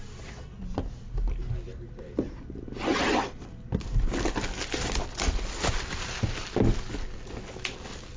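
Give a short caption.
Plastic shrink wrap being torn and crinkled off a sealed trading-card hobby box, in spells of crackling.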